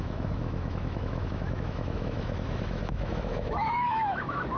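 Small fishing boat's engine running under way through surf, with wind buffeting the microphone. A sharp knock about three seconds in, and a short rising-and-falling cry from a person near the end.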